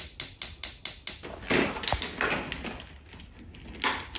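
Battery-powered pulse spark igniter of a Blackstone griddle ticking as it sparks at the electrode beside the burner tube: a fast, even run of sharp clicks, about five a second, that stops after about a second and a half. Softer handling noises follow.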